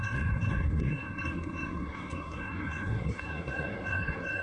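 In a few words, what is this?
railroad crossing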